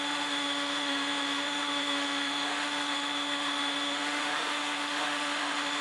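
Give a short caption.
Countertop blender running on frozen smoothie mix, a steady motor tone with a high whine over the churning.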